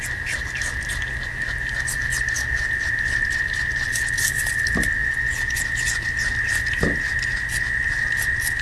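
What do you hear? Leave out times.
Common brushtail possums chewing chunks of apple, heard as faint, irregular crisp crunching clicks, over a steady high-pitched whine and a low hum.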